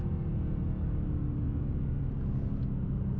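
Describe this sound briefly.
Dodge Challenger SRT Hellcat Widebody's supercharged 6.2-litre V8 running at cruise with road noise, heard from inside the cabin.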